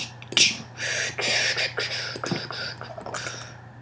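A sharp click, then soft breathy whispering close to the microphone that fades out near the end.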